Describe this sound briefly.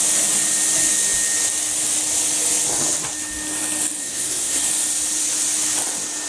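Numatic Henry cylinder vacuum cleaner running steadily, a motor hum under a strong rush of air, while the floor tool is pushed over carpet. Its air rush dips a few times, and small clicks and knocks come as bits of paper and grit are sucked up.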